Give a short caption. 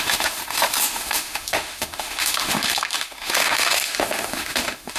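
Clear plastic blister packaging of a toy blaster crackling and snapping in quick, irregular clicks as it is pried open and the blaster is worked out.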